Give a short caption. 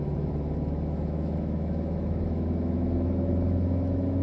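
Car engine and road noise heard from inside the cabin while driving. The engine note climbs and drops several times as the car accelerates and changes gear.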